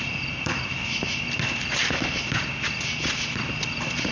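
Basketball bouncing on a hard court and players' footsteps: sharp, irregular thuds roughly every half second to second. A steady high-pitched tone runs underneath.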